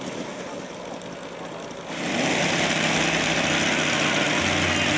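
Engine of a large-scale RC Polikarpov Po-2 model biplane running steadily on the ground, its propeller turning. The sound jumps louder and closer about two seconds in, then holds steady.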